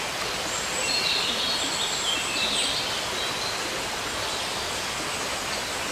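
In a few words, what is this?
birdsong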